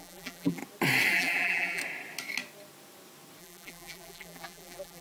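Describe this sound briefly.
Light metal clicks and taps of a two-in-one lever pick working the levers inside a seven-lever lock.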